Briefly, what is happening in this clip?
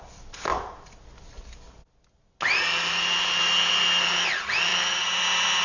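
A wooden spoon scraping and knocking as apple compote is spooned out of a stainless saucepan into a chopper bowl.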